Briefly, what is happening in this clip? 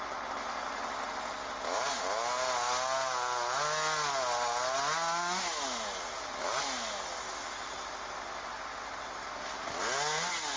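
Chainsaw idling.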